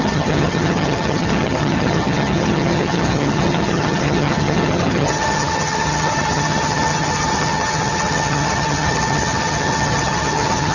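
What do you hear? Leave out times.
Steady engine and rotor noise of a helicopter, with a steady high whine through much of it; the sound changes abruptly a few times.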